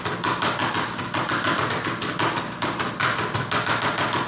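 Fast, continuous typing on an Apple laptop keyboard: a rapid, uneven patter of key clicks, several a second.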